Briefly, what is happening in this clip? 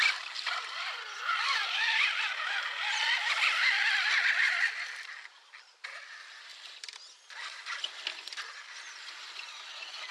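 Electric RC scale crawler trucks driving through a muddy creek pool, motors and gears whining while the tyres churn and splash in the mud.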